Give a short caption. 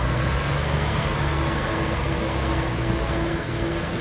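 Jet engines of an Airbus A320 heard from a distance: a steady low hum and hiss that grows gradually louder.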